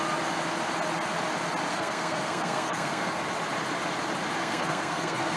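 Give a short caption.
Utility truck's engine running steadily while it drives the hydraulics of a tandem reel loader as it lifts a cable reel aboard.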